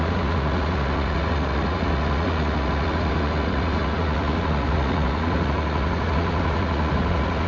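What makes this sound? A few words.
diesel engine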